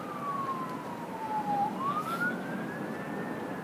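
Emergency vehicle siren wailing: one tone slides slowly down for about two seconds, rises again, and starts falling near the end, over a steady background hum.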